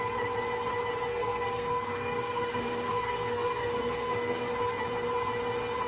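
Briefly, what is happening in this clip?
Electric stand mixer motor running with its dough hook kneading dough, a steady whine.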